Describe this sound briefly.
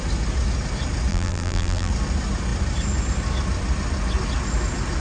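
Car driving through city streets: a steady low rumble of engine and road noise.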